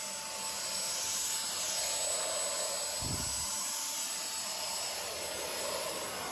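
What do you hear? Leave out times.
Dyson V10 Absolute cordless stick vacuum running with its soft dusting brush fitted: a steady rush of air under a high motor whine, dusting furniture.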